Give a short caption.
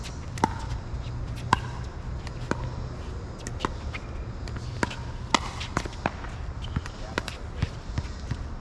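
Pickleball rally: a long series of sharp pops from paddles striking the hard plastic ball and the ball bouncing on the court, coming at uneven intervals.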